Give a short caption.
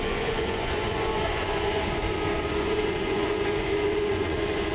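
Odakyu 30000 series EXE Romancecar running, heard from inside the car.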